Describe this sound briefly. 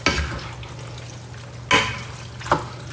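A spoon stirring a wet, chunky mixture of cabbage, smoked sausage and tomatoes in a skillet on a hot burner, scraping and knocking against the pan at irregular intervals over a faint sizzle.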